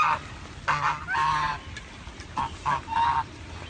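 A flock of domestic geese honking, a string of about six calls, one of them drawn out about one and a half seconds in.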